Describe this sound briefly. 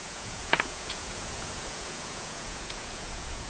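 Stones being set down on a ring of rocks for a fire pit.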